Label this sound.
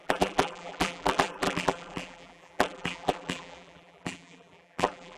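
fireworks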